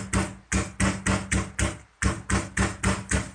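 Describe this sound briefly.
Pestle pounding chillies, garlic and lemongrass in a stone mortar.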